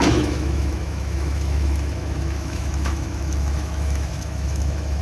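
Beaten egg frying in a thin film of oil in a non-stick pan, a steady soft sizzle over a constant low hum, with a single knock just after the start and a faint click about two and a half seconds in.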